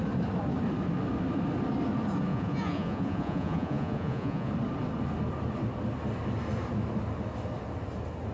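Düwag N8C-NF articulated tram running on its rails, a steady rumble of wheels and running gear. About two and a half seconds in, a brief sound falls in pitch, and the rumble eases a little near the end.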